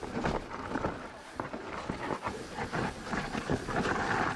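Mountain bike rattling over a rough trail: a dense run of irregular knocks and clatters from the frame, chain and wheels, with wind buffeting the camera microphone.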